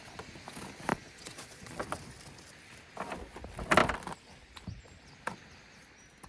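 Scattered knocks and rustles of gear being strapped down on a plastic fishing kayak: a dry bag and its cords handled against the hull. The busiest stretch is about three and a half seconds in, with a sharp single knock shortly after.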